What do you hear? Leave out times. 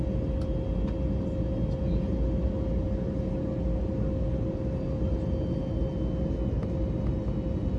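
Cabin noise in an Airbus A321neo descending on approach: a steady rumble of airflow and the CFM LEAP-1A turbofan engines, with an even droning tone running through it.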